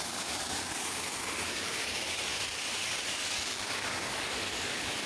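Small waterfall pouring into a pool: a steady rush of falling water, swelling a little louder for a second or two near the middle.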